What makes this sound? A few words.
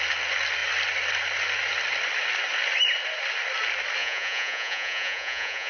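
audience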